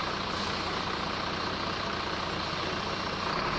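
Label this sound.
machine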